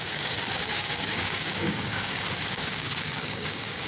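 Plastic bubble wrap crinkling and rustling steadily as hands pull a parcel open, with one sharp click a little under three seconds in.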